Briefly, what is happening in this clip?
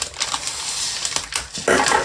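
Padded plastic mailer crinkling and rustling as it is handled, cut open with scissors and peeled back to slide out a cardboard-wrapped parcel.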